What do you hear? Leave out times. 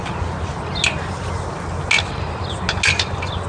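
Flagpole halyard and its clips knocking against the metal pole as the flag is lowered: about five sharp clicks at uneven intervals.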